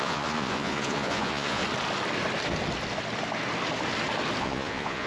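Steady wind buffeting the microphone, with choppy water splashing against the shoreline rocks.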